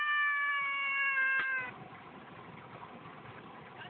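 A man's high-pitched laughing cry, held for about two seconds and sliding slightly down in pitch, then dropping away to quieter background.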